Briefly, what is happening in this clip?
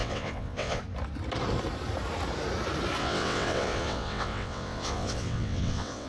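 Skateboard wheels rolling on concrete.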